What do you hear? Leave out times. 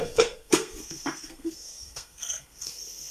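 Knocks and clatter of an old metal vessel being set down on a tabletop and a glass bowl being handled on a kitchen scale.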